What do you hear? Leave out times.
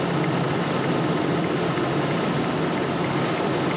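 Steady room tone of a lecture room: a low ventilation hum under an even hiss, with no distinct events.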